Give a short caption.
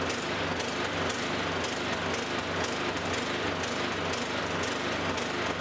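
Briggs & Stratton 450E single-cylinder lawnmower engine running with a surging, hunting speed. The speaker blames tiny, partly blocked jets in its plastic carburettor that starve the engine of fuel.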